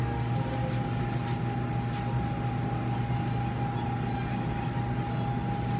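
Steady hum and hiss of operating-room equipment, with a constant high tone over a low drone and a few faint ticks.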